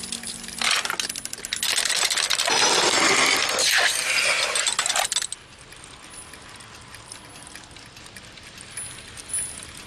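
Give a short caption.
Metal clockwork of a drawing automaton clicking, clinking and rattling as it works, with separate sharp clicks in between.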